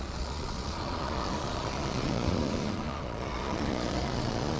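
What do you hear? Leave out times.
Steady city street traffic heard while riding a bicycle on wet roads in the rain.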